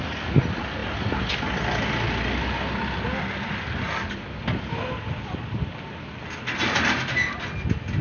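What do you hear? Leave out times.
Indistinct voices over street noise.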